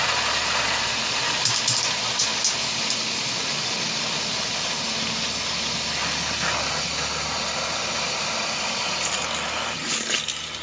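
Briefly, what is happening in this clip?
Water running steadily from a garden hose at an outdoor tap.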